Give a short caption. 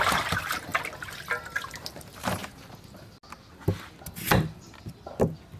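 A kitchen knife chopping carrot and long beans on a wooden cutting board.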